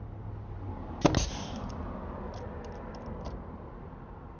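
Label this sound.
nail gun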